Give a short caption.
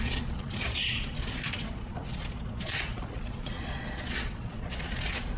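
A knife peeling a lemon: faint, irregular scraping and cutting sounds of the blade through the rind, with scattered light clicks and taps.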